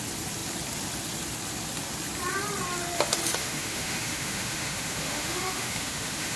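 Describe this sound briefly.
Tomatoes and onion masala frying in oil in a pan, a steady sizzle, as the freshly added diced tomatoes are stirred with a wooden spoon.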